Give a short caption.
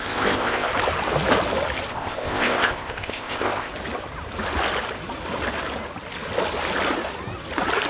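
Small sea waves washing up over fine shingle and shell grit and draining back through it.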